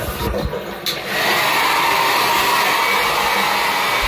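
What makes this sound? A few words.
hair dryer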